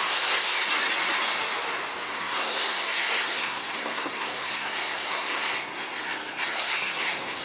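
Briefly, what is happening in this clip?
Freight train cars passing close by, covered hoppers and double-stack container cars: steel wheels rolling on the rails with high-pitched flange squeal that comes and goes.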